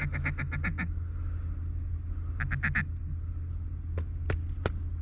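Duck quacking in quick runs: about nine short quacks in just over a second, then a shorter run of five about two and a half seconds in. A few sharp clicks follow near the end.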